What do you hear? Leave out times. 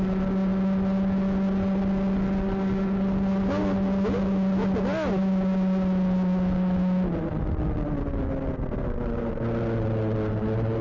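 Two-stroke racing kart engine heard onboard at full throttle, its pitch climbing slowly along a long straight. It drops abruptly as the throttle is lifted for a corner.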